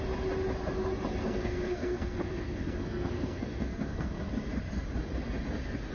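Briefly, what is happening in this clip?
Freight train of steel hopper cars rolling past close by: a steady low rumble of wheels on rail with clickety-clack over the joints.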